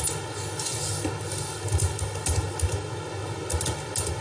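Computer keyboard keys being tapped while a word is typed: a scatter of short, irregular clicks over a steady faint hum.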